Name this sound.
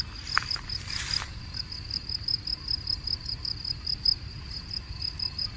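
cricket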